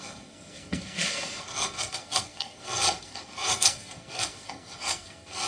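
A freshly sharpened carving tool pushed by hand through wood: a series of short slicing cuts at an uneven pace of about two a second, with a knock about half a second in.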